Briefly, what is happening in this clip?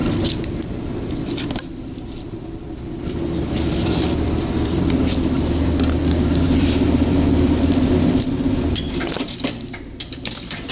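Revolution TT tabletop semi-automatic strapping machine running with a steady motor hum, with several sharp clicks and clacks as a plastic strap is tensioned and sealed around a cardboard box.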